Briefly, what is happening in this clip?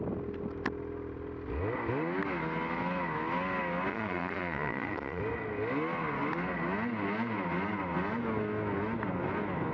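Snowmobile engine running under way, its revs wavering up and down.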